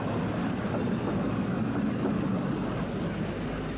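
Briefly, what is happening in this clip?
Trams running on street track: an articulated tram rolls past close by, its wheels and running gear loud on the rails.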